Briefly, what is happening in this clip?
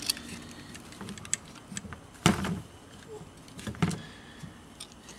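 Plastic and metal parts of a Polo's cable window regulator clicking and knocking as they are handled and fitted together by hand.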